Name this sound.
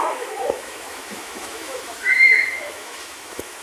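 ambience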